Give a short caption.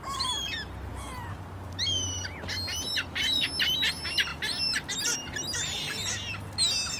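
A flock of ring-billed gulls calling.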